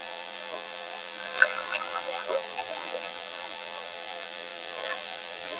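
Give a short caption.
Underwater ambience picked up by a camera in the water.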